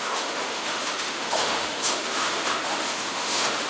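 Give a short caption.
Scattered light footsteps and taps over a steady background hiss.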